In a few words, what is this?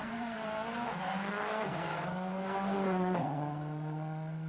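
rally car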